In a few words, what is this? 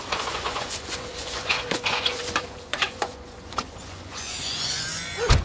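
car tailgate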